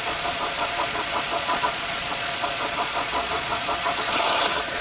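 Mazak Integrex mill-turn machine at work, drilling the tap-drill holes for 1/4-20 threads with a 0.203-inch cobalt high-speed steel drill: a steady machining noise with a fast, even pulsing and a high hiss. The hiss grows louder for about a second near the end, then a sharp click.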